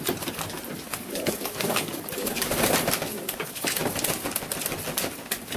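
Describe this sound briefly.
Maltese pigeons cooing, with many sharp clicks and taps scattered among the coos.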